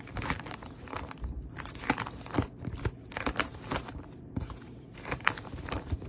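Plastic pocket pages of a trading-card binder being flipped over one after another, crinkling and rustling with many quick, irregular crackles.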